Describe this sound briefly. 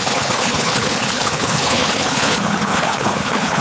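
Water pouring out of a large metal pot and rushing over stone, a steady loud splashing wash. Its character shifts abruptly several times.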